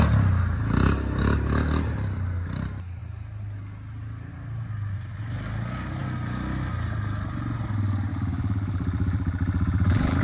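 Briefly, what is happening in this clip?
Yamaha Kodiak ATV's single-cylinder engine running and revving as it is ridden through snow, rising and falling with the throttle.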